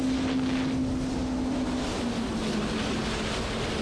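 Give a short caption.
Jet ski engine running at speed with a steady whine that dips in pitch and recovers several times.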